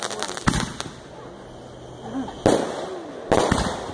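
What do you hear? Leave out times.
Aerial fireworks bursting overhead: a dozen or so sharp bangs at irregular intervals, with stretches of hiss between some of them.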